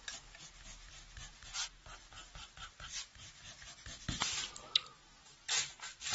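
Coloured pencil (Faber-Castell Polychromos) hatching on paper: faint, quick, repeated scratching strokes, with a few louder clicks in the second half.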